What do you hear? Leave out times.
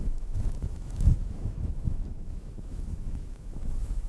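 Fingertips rubbing, scratching and kneading a furry microphone windscreen right on the mic: a dense, low, rumbling rustle that runs on with a couple of brief dips.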